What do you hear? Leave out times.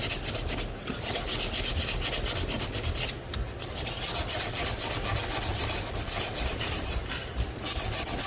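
Ebony knife handle being hand-sanded with a flat abrasive stick.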